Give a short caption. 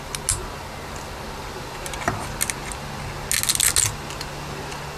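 Irregular bursts of snapping and crackling as white plastic is broken off a freshly 3D-printed model by hand (printed in Polymaker PolyMax filament), with short pauses between the bursts.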